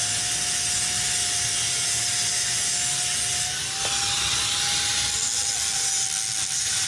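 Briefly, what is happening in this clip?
Workshop tool noise: hissing and scraping over a faint steady whine.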